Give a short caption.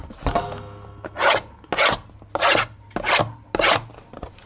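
A sealed box of Sterling baseball cards being opened by hand, its wrapper and cardboard handled and torn.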